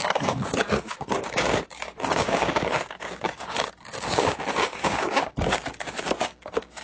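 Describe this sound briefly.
Inflated latex twisting balloons (260s and a 160) rubbing and scraping against each other in the hands as a balloon's tail is pushed in between the bubbles and they are twisted, a continuous irregular scraping with many short sharp strokes.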